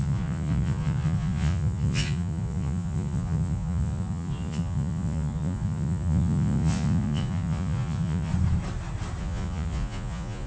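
A few sharp metallic clicks as a small screwdriver works on a motorcycle carburetor, the loudest about two seconds in, over a steady low mechanical hum and a faint high steady tone.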